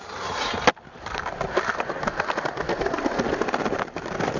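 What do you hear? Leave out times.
Skateboard wheels rolling over stone paving slabs, with a few sharp clacks of the board hitting the ground, the rolling noise dropping out briefly after some of them.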